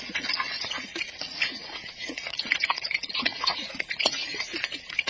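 Hot oil sizzling and popping in a steel wok, with a dense run of irregular crackles.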